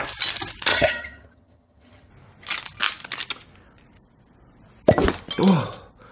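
Thin glass Christmas ornament crunching and crackling as it breaks apart, then shards clinking in a few sharp bursts about two and a half seconds in. About four and a half seconds in comes a sharp hit followed by a short sound falling in pitch.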